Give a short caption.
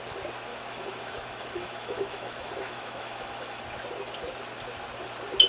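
Aquarium water trickling and splashing steadily over a low steady hum.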